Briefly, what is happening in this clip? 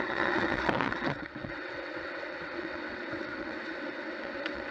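Gutter vacuum running steadily as its nozzle, on a carbon-fibre pole, sucks moss and debris out of a roof gutter.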